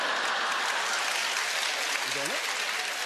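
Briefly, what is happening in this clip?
Live audience applauding, a steady, dense clapping that holds at an even level.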